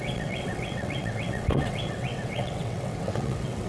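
A rhinestone-studded metal snap hair clip clicking once, sharply, about halfway in, as it snaps shut while being forced open: the clip's spring is stiff and hard to open. Behind it, a faint high chirp repeats about three times a second.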